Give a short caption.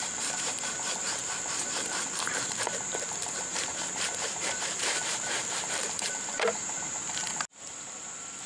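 Steady high-pitched insect drone, with scratchy strokes and small clicks from a bamboo blade scraping the rind off a green fruit.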